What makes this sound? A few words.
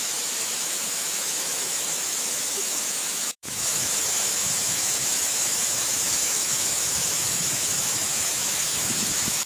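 waterfall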